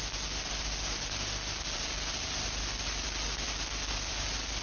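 Steady hiss of an old film soundtrack, with a few faint clicks and crackles; no train sound stands out.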